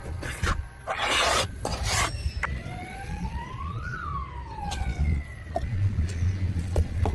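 A trowel scraping and pushing wet concrete in a mold, then a siren wails once in the background, rising and falling in pitch over about three seconds. A quick run of sharp taps comes near the end.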